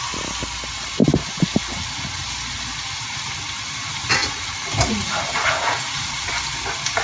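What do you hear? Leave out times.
Chopped garlic and onion sizzling in hot olive oil in a frying pan, steady throughout. A spatula stirs them.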